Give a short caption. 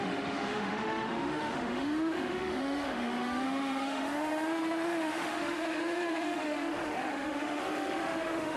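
Several Mod Lite dirt-track race cars running together at racing speed, their engines overlapping and rising and falling in pitch as the cars lift and accelerate through the turns.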